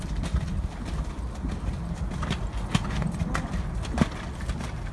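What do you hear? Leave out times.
Hoofbeats of a ridden horse moving around a wet, muddy sand arena.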